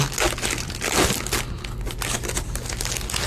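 Foil trading-card pack wrappers crinkling and tearing as packs are opened by hand, in irregular rustles, loudest about a second in.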